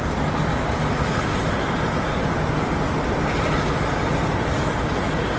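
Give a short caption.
Triple Crown RoadRailer trailers rolling past on their rail bogies: a steady rumble of steel wheels on track with a low, even hum beneath it.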